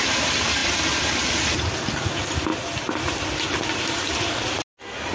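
Sliced onions sizzling steadily as they fry in hot oil in a pressure cooker, with a few sharp clicks of the stirring spoon against the pot about halfway through. The sound drops out for a moment near the end.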